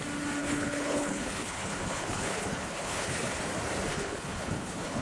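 Choppy sea and the rush of a passing motor cruiser's wake, with wind buffeting the microphone. A faint steady tone sounds briefly near the start.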